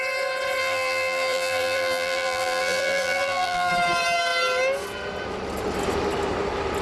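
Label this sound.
train horn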